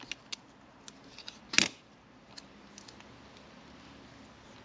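A metal spatula prying at the glued controller housing of a CYC Photon e-bike motor: a few light clicks and scrapes, then one sharp crack a little under two seconds in, followed by quiet handling.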